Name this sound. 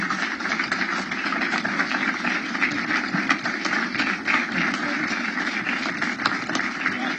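applause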